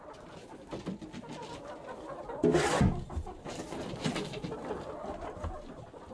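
Hens making low, cooing murmurs, with a louder call about three seconds in, amid the rustling scrape of a shovel in wood shavings.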